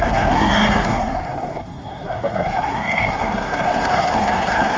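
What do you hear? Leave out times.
Radio-controlled car's motor whining as it drives on asphalt.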